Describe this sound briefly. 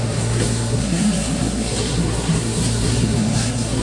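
Steady low mechanical hum of a room appliance such as an electric fan, unchanging throughout, with a few faint scratches of a wax crayon on paper.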